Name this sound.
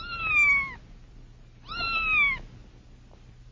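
kitten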